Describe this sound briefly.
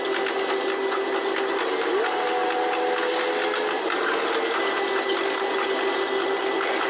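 KiHa 122 diesel railcar running: a steady engine drone with tones sliding up and down as the engine and transmission change speed, over a fast, even clatter of the running gear on the track, all played back at double speed.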